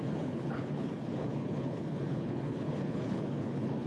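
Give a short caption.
Nankai 2000-series electric train pulling away.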